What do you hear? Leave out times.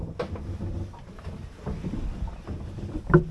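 Knocks, bumps and clatter of someone climbing a small sailboat's wooden companionway steps out of the cabin and handling the camera.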